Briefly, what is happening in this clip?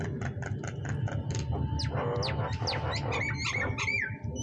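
Bank mynas and brahminy starlings calling: short sharp chirps that speed into a quick run.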